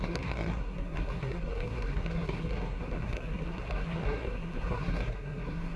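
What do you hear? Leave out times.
Bell 412 twin-turbine helicopter running steadily in low flight, turbine and rotor noise loud throughout.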